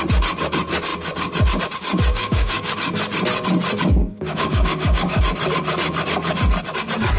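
Hand saw cutting into a wooden block in quick back-and-forth strokes, the teeth rasping through the wood, with a short pause about four seconds in.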